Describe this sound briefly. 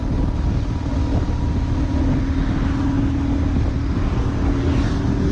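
BMW R1150GS's air-cooled boxer twin running under way.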